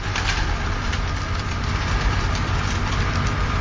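Pigeons' wings flapping in a loft, with a few sharp wing claps in the first two seconds, over a steady low rumble.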